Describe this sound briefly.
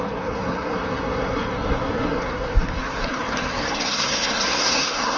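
Small waves lapping under a spinning reel, a Daiwa Luvias 2500 on an ultralight rod.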